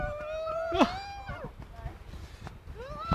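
Young men whooping in long, held yells: one drawn-out yell for about a second, a falling cry after it, and a shorter rising-and-falling whoop near the end.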